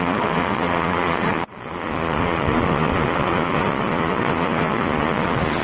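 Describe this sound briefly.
Steady, loud rush of Gibbon Falls, an 84-foot waterfall on the Gibbon River.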